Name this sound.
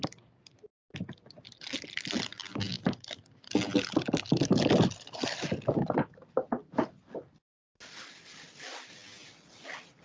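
crackling noise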